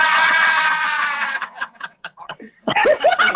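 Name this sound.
laughter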